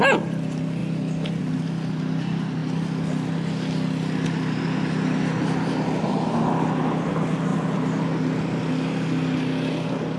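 A basset hound puppy gives one short, high-pitched yip right at the start, over a steady low hum.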